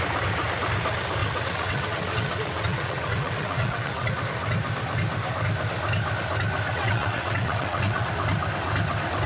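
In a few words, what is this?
diesel engine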